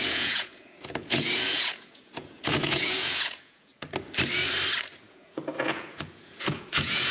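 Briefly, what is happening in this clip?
Cordless power driver backing out the cylinder-head bolts of a York AC compressor.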